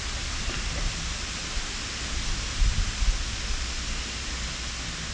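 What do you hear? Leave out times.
Wind rumbling and buffeting on the camera microphone.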